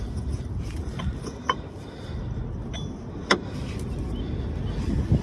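A crankshaft pulley counter-hold tool being fitted onto the crank pulley of a BMW M47 diesel engine: a few sharp clicks of metal on metal, the loudest about three and a half seconds in, over a low steady rumble.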